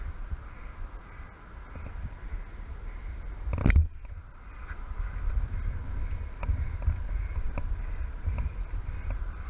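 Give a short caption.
A climber's scuffing and shifting against granite, picked up by a helmet-mounted camera under a steady low rumble of wind.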